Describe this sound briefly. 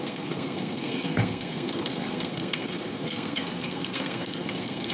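Food frying in a pan on the stove.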